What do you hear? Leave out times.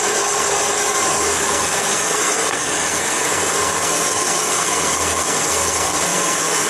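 KitchenAid stand mixer running steadily, its beater creaming butter and sugar with eggs in the steel bowl.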